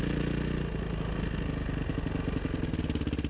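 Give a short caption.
2005 Suzuki RM-Z 450 dirt bike's single-cylinder four-stroke engine running at low speed, its revs rising and falling with the throttle.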